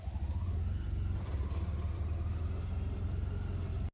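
Auto-rickshaw engine running under load, heard from inside the open cab: a dense, fast-pulsing low rumble whose pitch rises over the first second as the rickshaw pulls away. A steady hiss of heavy rain and wet road runs underneath.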